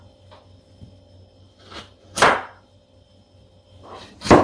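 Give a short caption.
Santoku kitchen knife cutting through vegetables and knocking on a wooden cutting board.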